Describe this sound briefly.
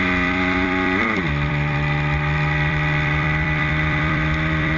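Racing motorcycle engine at full race pace, recorded from a camera on the bike's tail: it holds nearly steady high revs with a few sudden quick flicks in pitch.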